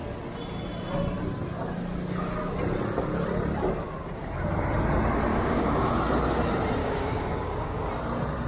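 Street traffic noise from motor vehicles running and passing, growing louder from about four seconds in.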